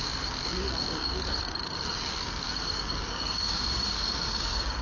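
Steady outdoor ambience: a constant high-pitched insect chorus over a low, even rumble, with no distinct events.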